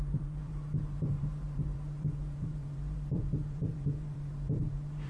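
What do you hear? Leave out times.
Marker writing on a whiteboard: a string of irregular soft taps and knocks as the pen strokes meet the board, over a steady low hum.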